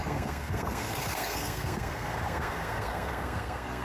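Steady noise of a moving vehicle with wind on the microphone, heavy in the low end, with a brief hiss about a second in.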